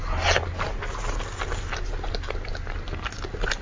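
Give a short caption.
Close-miked chewing and wet mouth sounds while eating a soft steamed bun, with many small smacking clicks and a few louder bites.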